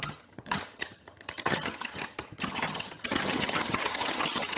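Plastic candy bag crinkling and crackling as hands pull it and tear it open. Sparse crinkles for the first three seconds, then a denser, steadier crackle of tearing plastic.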